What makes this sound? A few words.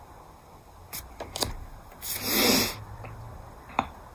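index cards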